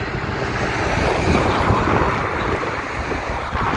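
Road traffic passing close by: a steady rush of tyres and engines that swells slightly in the middle, with wind on the microphone.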